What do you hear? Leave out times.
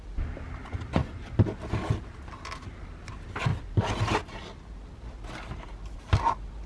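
Hands handling a Makita electric planer, motor off.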